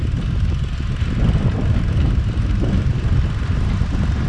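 Steady low rumble of wind buffeting the microphone of a camera carried on a moving bicycle.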